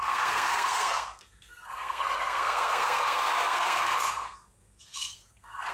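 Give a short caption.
Small electric motor and gear drive of a toy car converted to radio control, whirring as the car drives.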